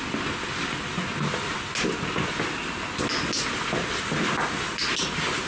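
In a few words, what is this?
clicks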